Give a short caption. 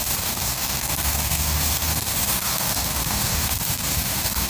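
Food sizzling and crackling on a barbecue grill: a steady hiss with many scattered sharp pops.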